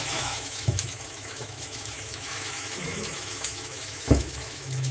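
Frankfurter omelette sizzling in oil in a frying pan: a steady hiss, with a few light knocks along the way.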